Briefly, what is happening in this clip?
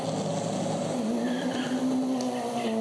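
Drag-racing car engine revving in rising and falling bursts.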